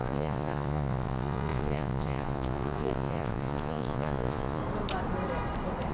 Terminal B, Newark, NJ, USA - Airport Pickup Zone
Waiting for a ride back to a family member's house after a missed flight. Every part of the Newark airport was packed due to labor day weekend, including the pickup zone. People are heard walking by with their luggage as cars move from left to right in front of the recorder.
[Tascam Dr-100mkiii onboard uni mics]
3 September 2022, 16:58